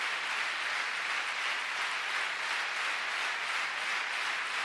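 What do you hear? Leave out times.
Large concert audience applauding.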